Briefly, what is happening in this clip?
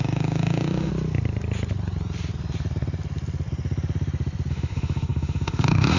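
Coolster 125cc pit bike's single-cylinder four-stroke engine revving up and down as it rides by, the throttle opened hard to lift the front wheel.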